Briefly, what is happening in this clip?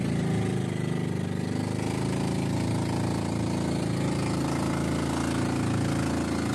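Outrigger boat's engine running steadily at speed.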